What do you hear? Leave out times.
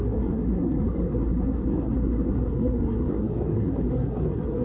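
Steady low rumble of engine and airflow noise inside the cabin of an Airbus A320neo with CFM LEAP-1A engines, holding even throughout.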